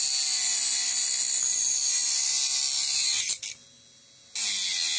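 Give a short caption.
Homemade mini grinder, a 12-volt DC motor with a small cutting disc, cutting into a hardened concrete nail: a steady high-pitched abrasive grinding hiss over the motor's whine.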